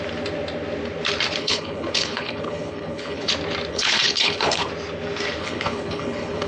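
Plastic clicks and rattles of a car's fuel pump module being taken apart by hand, as the in-tank pump is worked loose from its plastic housing, with a louder scrape about four seconds in.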